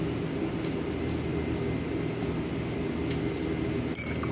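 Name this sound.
tableware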